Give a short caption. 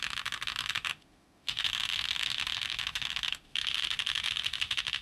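Keychron Q3 TKL mechanical keyboard, modded with lubed and filmed Alpaca linear switches and GMK Apollo keycaps, being typed on and pressed key by key.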